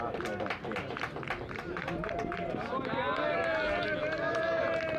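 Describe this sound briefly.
A short loud shout.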